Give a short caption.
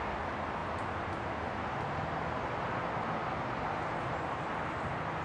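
Steady outdoor background noise.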